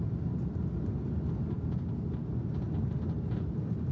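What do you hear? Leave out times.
Airliner's jet engines heard from inside the cabin over the wing.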